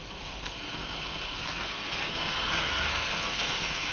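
Rivarossi model tram running around its track: a steady electric-motor whir and wheel rattle on the rails, growing louder as it comes close.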